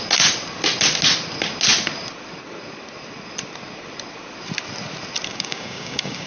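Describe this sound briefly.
Campfire of burning wood crackling and popping.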